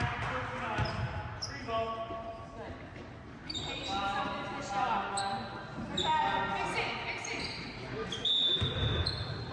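Basketball game in a gym: a ball bouncing on the hardwood court, short high sneaker squeaks, and indistinct calls from players and spectators, echoing in the large hall.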